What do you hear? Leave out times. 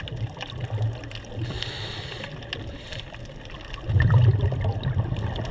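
Underwater sound of a scuba diver's regulator breathing: a short hiss on each breath in.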